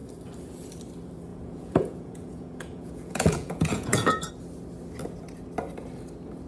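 Kitchenware clinking and knocking while spices go into a mixing bowl: one sharp knock about one and a half seconds in, a quick cluster of clinks with a brief ring near the middle, and one more knock about five and a half seconds in.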